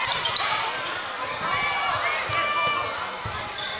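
Basketball being dribbled on a hardwood gym floor, repeated thumps of the ball, with short high squeaks of sneakers on the court over steady crowd chatter in the gym.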